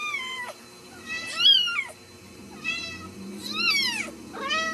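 Newborn Ragdoll kitten mewing: five short, high-pitched cries, each rising and then falling in pitch, the loudest about one and a half seconds in.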